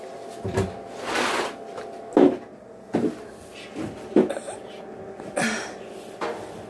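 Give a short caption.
About half a dozen knocks and bumps from laundry being handled at a top-loading washer and dryer.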